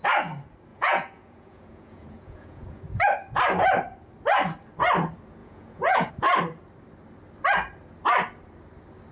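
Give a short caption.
German Shepherd puppy barking in short, sharp barks, singly and in quick runs of two to four, with short pauses between bouts.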